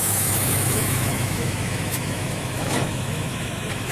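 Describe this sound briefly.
Steam jet from a shoe-cleaning steamer's hose nozzle hissing loudly as it is played over a shoe.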